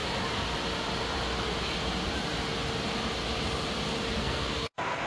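Steady roar of indoor water park background noise, rushing water and air handling, with a faint steady hum under it. It drops out for an instant about four and a half seconds in.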